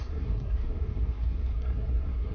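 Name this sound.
submachine gun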